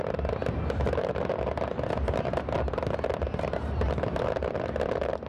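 Aerial fireworks shells bursting in a rapid, near-continuous barrage, with many loud bangs overlapping.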